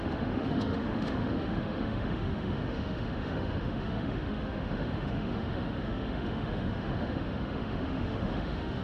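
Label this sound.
air blower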